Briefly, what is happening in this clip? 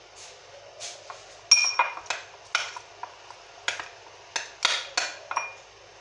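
Metal spoon stirring in a cut-glass tumbler, clinking repeatedly against the glass, with a few clinks left ringing.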